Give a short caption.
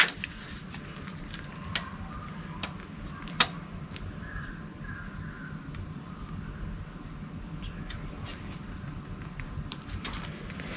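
Steel tape measure handled against the metal tow bar: scattered light metallic clicks and clinks.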